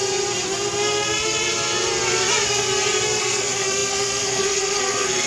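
Parrot Bebop 2 quadcopter's rebuilt motors and propellers whirring at a steady pitch as it comes in to land, running normally.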